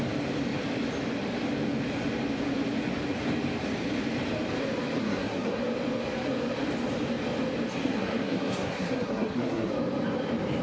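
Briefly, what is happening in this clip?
Sanriku Railway diesel railcar running through a tunnel, heard from the driver's cab: a loud, steady, dense roar of the train on the rails, closed in by the tunnel walls.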